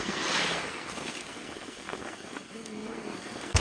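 Wind buffeting the microphone of a moving cyclist's camera, cutting out abruptly just after the start to a faint steady hiss of air, then returning abruptly near the end.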